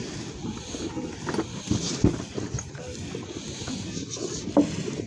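Black Holstein bull eating wanda feed off the ground, with a steady scatter of small crunching and munching sounds. A sharp knock about two and a half seconds in, and another shortly before the end.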